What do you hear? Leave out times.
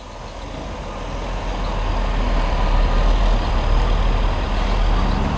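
Motor vehicle engine running amid street traffic noise.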